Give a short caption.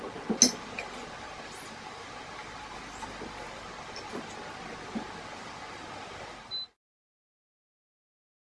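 Scattered light clicks and taps of badminton racket stringing on an Adidas stringing machine, as string is handled and the clamps are set, with a few duller knocks over steady background room noise.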